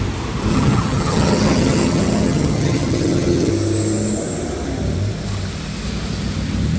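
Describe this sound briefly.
Cars and a box truck driving past on a rain-soaked road, their tyres hissing through standing water and their engines swelling as each goes by, over the steady noise of heavy rain.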